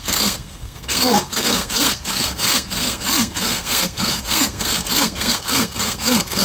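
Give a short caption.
Hand saw cutting through wood in quick back-and-forth strokes.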